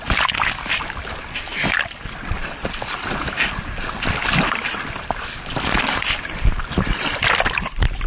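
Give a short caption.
Whitewater from a breaking reef wave churning and splashing right at the microphone.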